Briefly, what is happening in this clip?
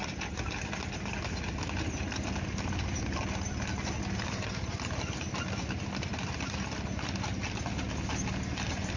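Hooves of a team of Clydesdale draft horses clip-clopping on asphalt as they pull a wagon, many strikes overlapping in a dense, uneven patter over a steady low hum.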